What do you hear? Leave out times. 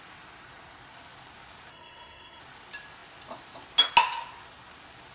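Beef and vegetables sizzling quietly in a red enamelled pot on a gas burner, with a few sharp knocks as the spatula and pot are handled.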